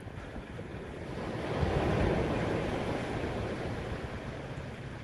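Ocean surf washing in on the tide pool rocks, a rushing noise that swells about one and a half seconds in and slowly dies away, with wind rumbling on the microphone.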